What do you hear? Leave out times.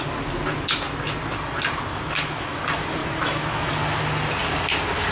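Crispy fried chicken, a KFC piece, being pulled apart by hand and bitten into, with a handful of sharp crackles from the breading over a steady low hum.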